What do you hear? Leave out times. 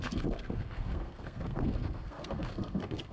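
Wind buffeting the microphone over open water, with water lapping and slapping against a plastic sit-on-top kayak's hull in small irregular knocks.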